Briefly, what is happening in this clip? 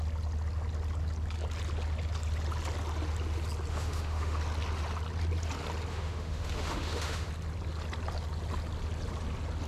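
Seawater sloshing and lapping, over a steady low rumble, with a few brief splashes.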